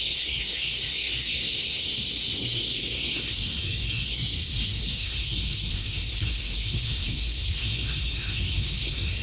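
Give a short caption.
Dog licking and chewing watermelon flesh.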